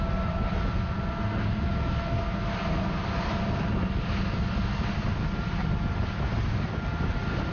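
Wind buffeting the microphone over the steady drone of a motor, with a constant whine held throughout.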